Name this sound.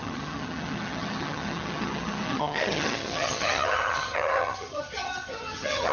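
dog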